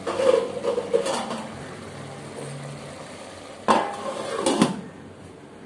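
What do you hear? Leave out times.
A metal spoon knocking and scraping against a metal cooking pot while chicken gravy is stirred.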